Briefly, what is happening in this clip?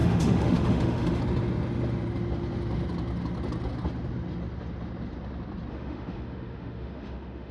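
Class 37 diesel locomotive 37402 running on its own, its English Electric V12 diesel engine loud as it passes close by.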